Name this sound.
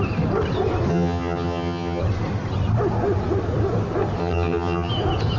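bird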